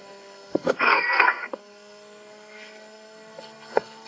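A pause in speech, with a steady electrical hum in the recording. There is a sharp click and a short noisy burst about a second in, and faint clicks near the end.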